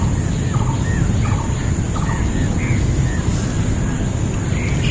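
A series of short animal calls, about a dozen quick chirps and clucks, some rattly and some rising then falling in pitch, over a steady low rumble.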